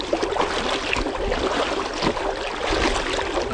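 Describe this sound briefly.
Kayak paddle dipping and pulling through water, with splashing and dripping along the hull.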